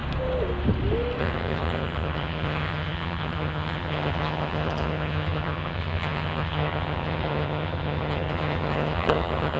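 Wind buffeting the microphone with a steady low rumble, over choppy water lapping against a fishing kayak's hull. A short wavering tone comes in about half a second in.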